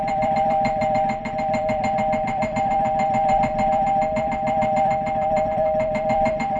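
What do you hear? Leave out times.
Electric doorbell ringing nonstop as its button is pressed over and over, a steady two-tone ring with a fast, even pulse.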